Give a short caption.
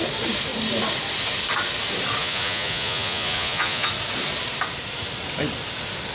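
Garlic fried rice sizzling on a steel teppanyaki griddle, with metal spatulas scraping and clicking against the plate as the rice is gathered and scooped into bowls.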